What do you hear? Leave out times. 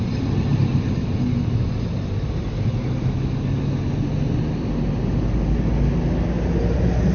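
Diesel engine of a Hino coach pulling away and moving off.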